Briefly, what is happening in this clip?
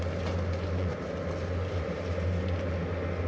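Steady low buzzing hum of many wasps flying around their opened ground nest, with a few faint ticks.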